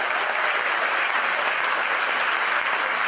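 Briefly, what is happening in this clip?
Large audience applauding after an orchestral concert.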